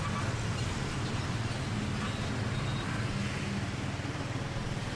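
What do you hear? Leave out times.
Steady low rumble of outdoor street ambience, with faint distant voices now and then.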